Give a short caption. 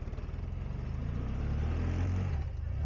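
1982 BMW R100RT's air-cooled flat-twin boxer engine pulling away in first and running through laps, its sound swelling and falling with throttle.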